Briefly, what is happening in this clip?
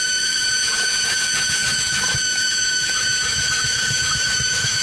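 Steady high-pitched droning of forest insects, several pitches held together without a break. Under it come faint scattered taps and scraping of a machete working a green bamboo tube.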